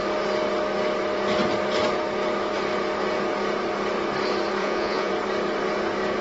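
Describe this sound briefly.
Steady background hum with a constant tone running through it, broken by a couple of faint clicks.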